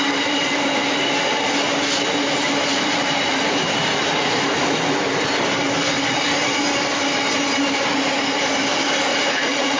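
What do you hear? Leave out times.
Freight train wagons rolling past close by: a steady, loud noise of wheels on rail, with constant high squealing tones from the wheels.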